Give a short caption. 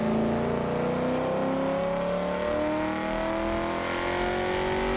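LS V8 engine of a swapped 350Z running in gear on a chassis dyno, with a high whine that rises and falls with wheel speed.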